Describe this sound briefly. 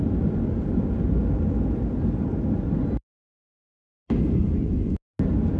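Cabin noise of a Southwest Airlines Boeing 737 rolling down the runway after touchdown.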